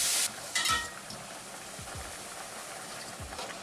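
Broth sizzling loudly as it hits hot oil and fried onion-spice paste in a stainless steel pan; the hiss drops away sharply about half a second in. A metal clink near one second, then a quieter simmering hiss while a spatula stirs.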